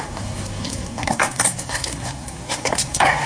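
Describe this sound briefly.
Kitchen knife chopping vegetables on a wooden cutting board.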